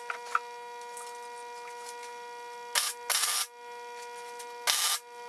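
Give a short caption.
MIG welder laying short tack welds on steel.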